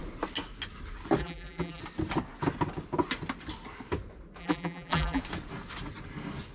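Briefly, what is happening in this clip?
A flathead screwdriver prying and knocking at hard plastic clips and panel edges, giving irregular sharp clicks and knocks.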